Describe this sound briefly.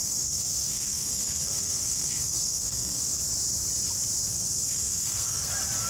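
Chickens clucking in a few short bouts.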